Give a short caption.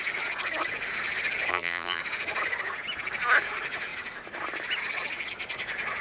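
A continuous chorus of many frogs croaking in a marsh, dense and pulsing, with a couple of louder single calls standing out above it.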